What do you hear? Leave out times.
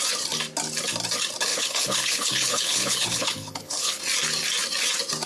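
A utensil stirring dry flour, sugar, baking powder and salt in a stainless steel mixing bowl, scraping and clinking against the metal, with brief pauses between bouts of stirring.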